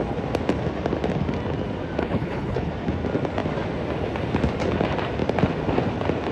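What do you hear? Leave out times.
Dense, continuous barrage of fireworks and firecrackers, many sharp overlapping bangs and crackles with no pause.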